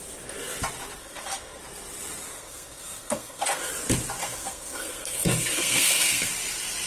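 A steam iron pressed and moved over fabric on a padded table, with a few soft knocks as it is handled and set down, the loudest about five seconds in as it is stood on its heel, followed by a brief hiss.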